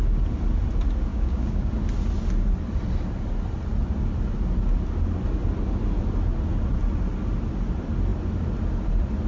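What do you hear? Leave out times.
Steady low rumble of road and engine noise inside a moving car's cabin.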